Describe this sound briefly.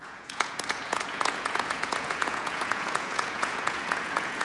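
Audience applauding in a concert hall.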